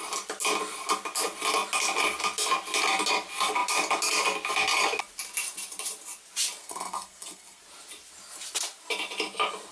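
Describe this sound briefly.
Metal tools clinking and scraping against a chrome single-handle faucet as its cartridge is tightened back into the body.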